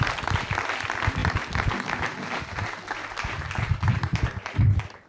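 Audience applauding: dense, steady clapping that thins out and cuts off abruptly near the end.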